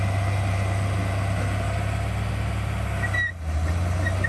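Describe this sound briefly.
Komatsu D51P crawler bulldozer's diesel engine running steadily under load as it pushes earth.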